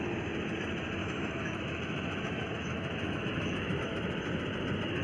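John Deere combine harvester running steadily while cutting rice, its engine and machinery giving a loud, even noise with no pauses.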